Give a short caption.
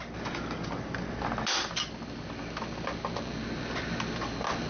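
A Maxell cassette being loaded into a 1966 Mercury TR 8000 (Philips EL-3301) cassette recorder: a string of sharp plastic clicks and clatter from the cassette seating, the lid and the piano-key controls.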